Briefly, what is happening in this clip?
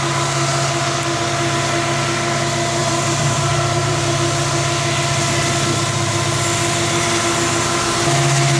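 KAI CC 205 diesel-electric locomotives hauling a loaded coal train, with their engines running and a steady whine over the drone as the train passes.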